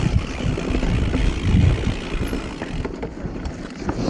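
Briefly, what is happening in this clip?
Mountain bike riding over a dirt forest singletrack: tyres rolling on dirt and leaves, and the bike knocking and rattling over bumps.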